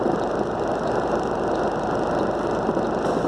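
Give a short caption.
Diesel city bus driving along a town street, its engine running and road noise steady, heard from inside the bus.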